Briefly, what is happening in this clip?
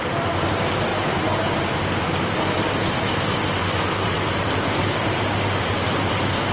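Steady indoor background noise: an even hiss over a constant low hum, with faint light ticks throughout.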